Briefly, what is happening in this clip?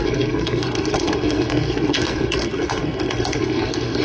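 A faint steady low hum with scattered small clicks and crackles at irregular intervals.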